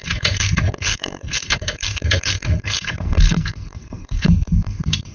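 Crankshaft of a 1776 cc VW Type 1 short block being turned by hand in the freshly bolted case halves: a quick run of irregular clicks and clacks from the internals that stops near the end. The crank is being turned to check it still rotates freely after the case nuts are snugged.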